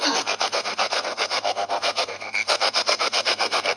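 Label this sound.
radio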